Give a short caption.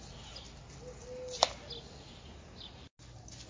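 Outdoor background ambience: a steady low hum with a few faint chirps.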